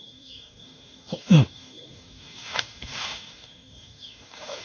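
A man's short, loud exhale with a falling grunt about one and a half seconds in, from the effort of climbing a steep trail. Under it, undergrowth rustles as he pushes through it, and a few faint short high chirps sound.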